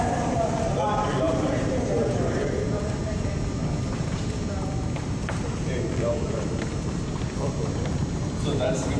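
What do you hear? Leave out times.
Indistinct voices echoing in a gymnasium.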